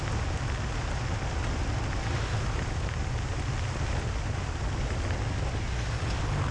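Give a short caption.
Loud, steady wind buffeting an action camera's microphone at speed on a fast kick-scooter descent, a deep rumbling rush with no breaks.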